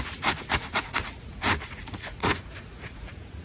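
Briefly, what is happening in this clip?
Barbed felting needle stabbing repeatedly into a ball of wool.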